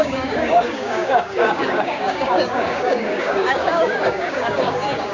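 Several people talking at once: overlapping, unclear conversation with no single voice standing out.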